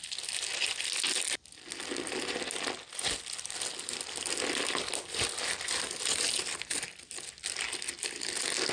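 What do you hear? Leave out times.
Crunchy purple glitter slime, Mongle Factory's 'Asak Galaxy', being stretched, folded and squeezed by hand.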